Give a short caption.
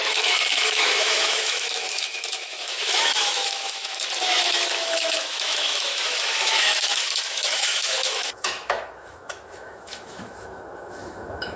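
Hand-tool work on an ATV's front control arm.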